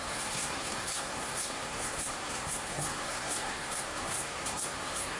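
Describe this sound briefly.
A silicone spatula spreading and patting raw sausage-meat filling into a pastry-lined dish.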